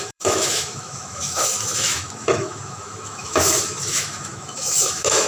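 Rice flour and gram flour being mixed by hand with water in a metal pot: rubbing, scraping swishes about once a second as the fingers work the flour against the pot, with a few sharp knocks on the metal.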